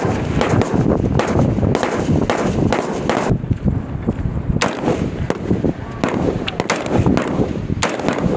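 Rifle fire from several M4 carbines: sharp single shots at irregular spacing, two or three a second, sometimes close together.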